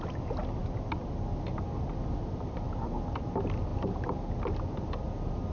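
Steady wind and water rumble on the microphone of a small kayak, with scattered short knocks and clicks as a freshly caught cutlassfish and tackle are handled at the kayak's side. A cluster of these knocks comes in the second half.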